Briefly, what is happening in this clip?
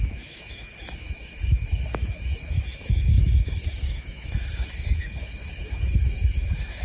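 Steady chorus of insects chirping with a fine pulsing trill, over low uneven rumbling and a few sharp knocks or scrapes.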